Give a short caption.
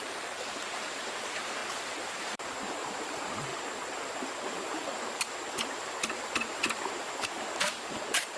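Water running in a stream, a steady rushing.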